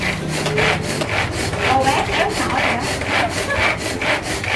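Hand-pull string food chopper being worked hard, its cord yanked out in quick repeated strokes, about three a second, each stroke a rasping whirr of the spinning blades grinding a thick filling.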